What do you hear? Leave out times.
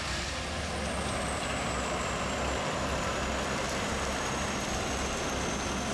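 John Deere 9530 articulated tractor's diesel engine running steadily under load while pulling a wide Lemken stubble cultivator, with the steady rush of the implement working through the stubble.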